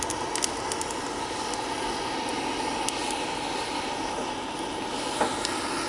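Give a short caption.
Hand-held propane torch running steadily as it lights a homemade forge's fire.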